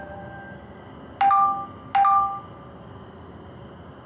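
Two smartphone notification chimes about 0.7 s apart, each a quick two-note ding stepping up from a lower to a higher note, announcing incoming messages.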